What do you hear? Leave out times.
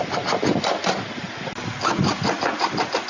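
Cordless impact driver driving screws into pine boards, heard as two runs of rapid sharp clicks.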